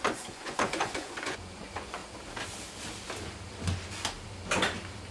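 Rustling and quick clicks of a person getting up off a bed, then scattered knocks of movement through a bathroom doorway, with two louder thumps about three and a half and four and a half seconds in.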